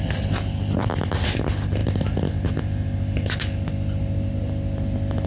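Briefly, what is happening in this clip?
Handling noise.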